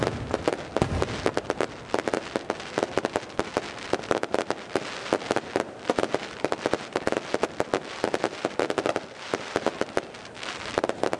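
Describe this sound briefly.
Fireworks display.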